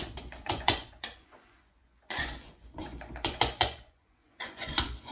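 Metal spoon scraping and clinking against a cooking pot of fish biryani, in three bursts of quick clicks with short pauses between.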